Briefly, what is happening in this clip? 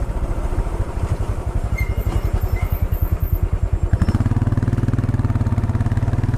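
Royal Enfield Bullet 500 EFI's single-cylinder engine running under the rider, heard from the bike.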